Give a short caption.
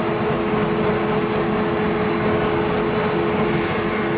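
Boeing 767-300ER's twin jet engines running steadily as the airliner touches down and rolls out along the runway.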